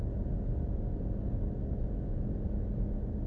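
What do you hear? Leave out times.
Turbocharged four-cylinder hot-hatch engine under full-throttle acceleration at high speed, its pitch climbing slowly through each gear.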